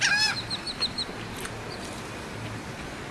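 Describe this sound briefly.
Birds calling.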